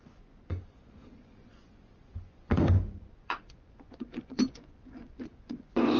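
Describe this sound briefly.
Knocks and clicks of tools and parts being handled on a workbench.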